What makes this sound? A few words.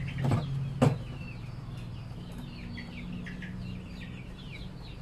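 hand tool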